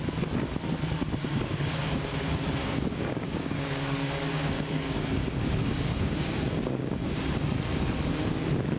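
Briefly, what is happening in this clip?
Steady hum of a camera multicopter's electric rotors, with wind noise on the microphone. The demolition blast and collapse of the tower below do not stand out above it.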